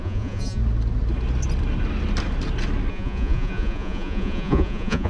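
Nissan Patrol Y60 off-roader driving with a steady low engine drone, and scattered short clicks and knocks from the vehicle over rough ground.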